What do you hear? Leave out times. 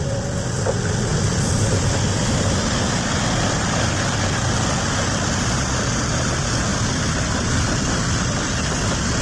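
Container freight train passing close by, hauled by a CC 206 diesel-electric locomotive.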